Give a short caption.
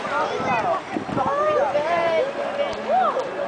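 Overlapping voices, many of them children's, chattering and calling over the steady splashing of water in a swimming pool.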